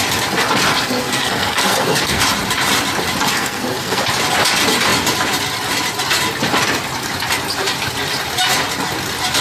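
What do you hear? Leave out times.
Windmill creaking and clanking as it turns.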